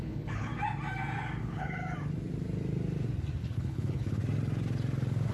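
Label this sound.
rooster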